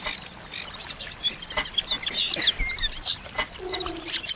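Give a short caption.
Many small birds chirping and trilling together.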